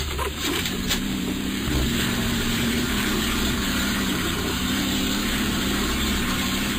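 Off-road 4x4's engine revving and then held at high revs under load from about one and a half seconds in, as the vehicle tries to climb a steep mud bank.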